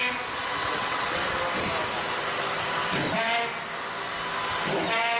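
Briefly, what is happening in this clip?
Loud, steady hissing noise with a faint steady hum, typical of jobsite equipment running.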